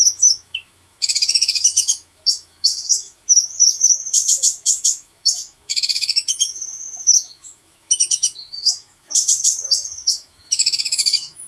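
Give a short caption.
Sunbird ('kolibri ninja') singing: rapid, high-pitched chirps and buzzy trills in short bursts separated by brief pauses.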